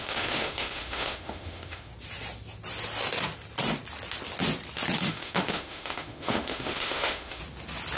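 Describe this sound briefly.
Bubble wrap and plastic wrap crinkling and crackling as they are cut and pulled off a cardboard box, with many irregular sharp crackles and rustles.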